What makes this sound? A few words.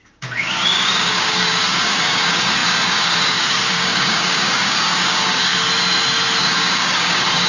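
vacuum cleaner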